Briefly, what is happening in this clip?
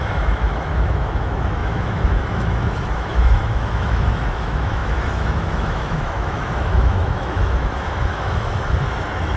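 Steady outdoor background of road traffic noise with a gusty low rumble of wind on the microphone.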